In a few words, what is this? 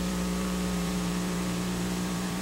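mains hum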